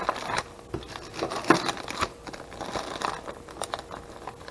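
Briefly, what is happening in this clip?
Clear plastic sheeting and a plastic freezer bag crinkling and rustling as they are handled, irregular throughout, with small sharp clicks and louder stretches of crinkling.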